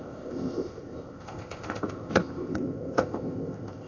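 Domestic pigeons cooing steadily in their loft, with a few sharp clicks and knocks over it, the loudest a little past three seconds in.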